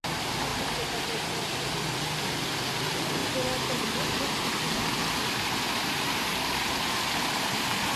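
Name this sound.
waterfall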